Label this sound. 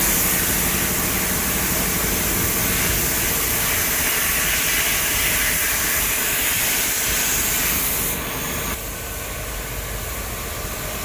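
compressed air spray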